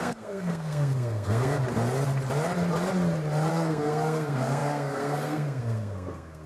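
4x4 trials buggy's engine revving hard, its pitch swinging up and down over and over as the wheels spin for grip on a muddy slope, then sinking and dying away near the end.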